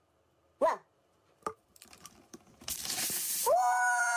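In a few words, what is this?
soda eruption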